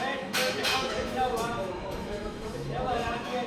Derb Anbou, Marrakech, Marokko - metal workers
Lot of small workshops where they work with metal. Recorded with Sony PCM D-100 with built-in microphones
Marrakech, Morocco, 28 November 2018